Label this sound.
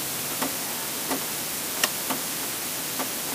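ticking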